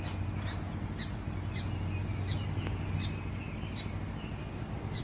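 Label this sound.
bird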